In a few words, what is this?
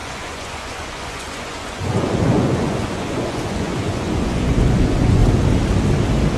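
thunderstorm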